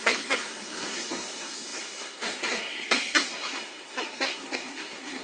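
Running noise of a JR West 227 series electric train, heard from inside the cab: wheels clicking irregularly over rail joints and yard points over a steady rumble, with a short high whine about two and a half seconds in.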